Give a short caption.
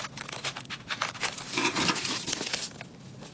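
Small scissors snipping through brown paper, a series of short cuts along with the rustle and crackle of the paper being handled and folded.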